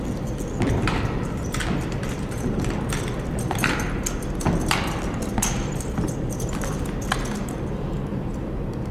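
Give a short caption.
A drill team handles its drill rifles in unison, making a run of sharp clacks and slaps as hands strike the rifle stocks.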